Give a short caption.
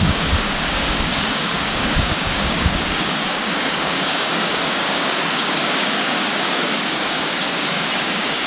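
Steady high-pitched insect trill over a soft outdoor hiss.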